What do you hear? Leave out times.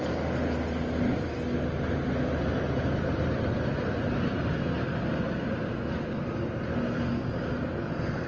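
Caterpillar tracked excavator's diesel engine running steadily with a thin high whine, while brick and metal demolition debris clanks and crunches now and then.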